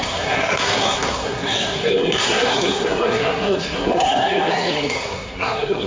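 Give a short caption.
Badminton rackets striking a shuttlecock in a rally, with repeated sharp hits and shoes on a wooden gym floor, in a large hall.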